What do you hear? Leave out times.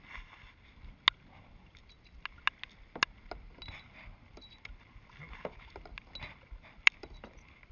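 A kayak being paddled: paddle strokes in the water, with many irregular sharp clicks and knocks.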